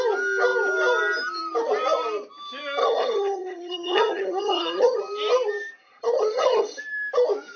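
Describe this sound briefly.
A band of pitched toy whistles, each blown by a different person when pointed to, sounding a simple tune one note at a time; the notes are short, some waver or slide in pitch, and the first is held long.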